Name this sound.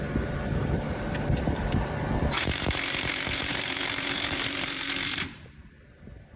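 impact wrench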